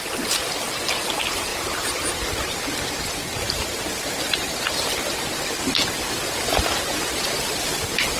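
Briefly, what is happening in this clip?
A shallow creek running steadily over rocks, with a few sharp clicks and knocks of sticks and stones handled on the stony bank.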